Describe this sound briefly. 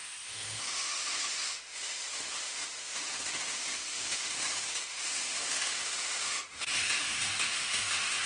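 Motorised LEGO Technic robots running: small electric motors whirring while plastic gears, legs and wheels click and rattle over a wooden floor.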